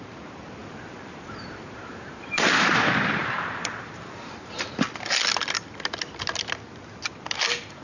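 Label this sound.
shotgun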